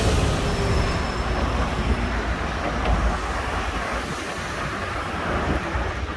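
Road traffic: a car goes by close at the start, its pitch falling as it passes, then a steady rumble of engines and tyres from passing cars that slowly fades.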